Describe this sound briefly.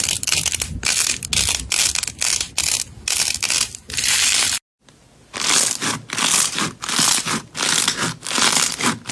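Slime being handled by hand, crackling in three stretches split by two brief gaps. It starts faint as a hand presses green clear slime packed with small beads.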